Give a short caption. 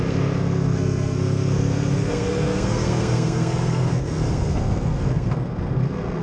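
A Bomber-class dirt track race car's engine, heard from inside the cockpit at racing speed. It is loud throughout.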